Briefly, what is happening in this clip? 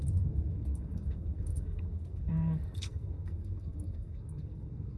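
Close-up eating sounds: scattered small clicks and crackles of cooked lobster tail and shrimp shells being picked apart by hand.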